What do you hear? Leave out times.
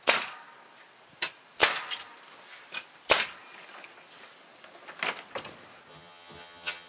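Pneumatic nail gun firing nails into timber.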